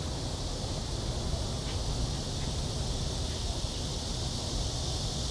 大牛稠, Daniuchou, Dayuan Dist. - The plane took off
Cicada cry, Bird call, Dog sounds, Near the airport runway, The plane took off
Zoom H2n MS+XY